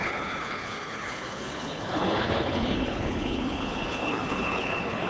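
An A-10 Warthog's twin turbofan jet engines passing in flight, with a high whine that falls in pitch, swelling to a louder rush about two seconds in, then a steady high whine over the jet noise.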